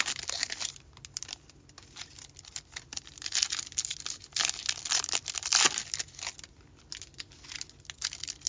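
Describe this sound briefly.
Foil trading-card pack wrappers crinkling and tearing as the packs are ripped open by hand and the cards pulled out, in bursts with short quieter gaps between packs.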